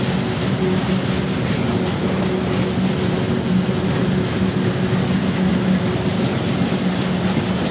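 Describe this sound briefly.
Freight train of railway tank cars rolling past at close range: the steady rumble of steel wheels running over the rails, with a low steady hum.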